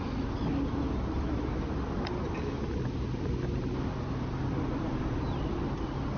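Steady low rumble of distant motor traffic, with a few faint high chirps.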